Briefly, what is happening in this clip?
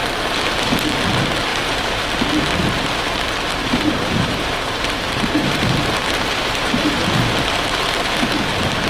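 Heavy rain falling on a car's roof and windshield, a steady hiss, heard from inside the stopped car.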